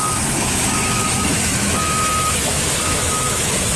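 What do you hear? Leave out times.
Caterpillar 320D tracked excavator's diesel engine running as the machine travels over mud.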